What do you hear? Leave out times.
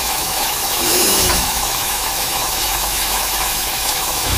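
Rose-shaped khvorost dough deep-frying in hot oil in a steel saucepan, a steady sizzle.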